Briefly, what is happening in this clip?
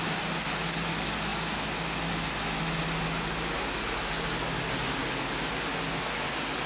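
Heavy rain pouring onto a flooded street, a steady hiss of drops hitting running water.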